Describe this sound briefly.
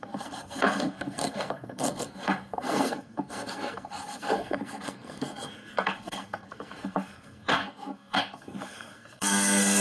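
A marking gauge scratching lines across pine blocks in short strokes, with occasional sharp knocks as the blocks are handled.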